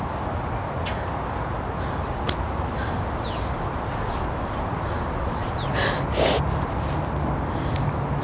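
Steady low outdoor street ambience with a couple of faint high chirps, and a woman's short, sharp sniff about six seconds in.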